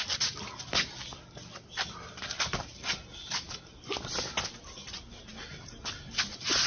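Kickboxing sparring: gloved punches and kicks landing, the loudest a sharp smack about half a second in, with several lighter hits and short hissing breaths. Feet shuffle on concrete pavers.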